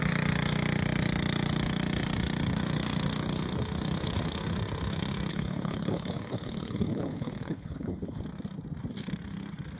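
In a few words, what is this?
go-kart engine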